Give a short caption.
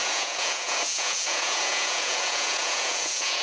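Handheld spirit box sweeping through radio frequencies: a loud, steady rush of radio static, broken by a few brief gaps.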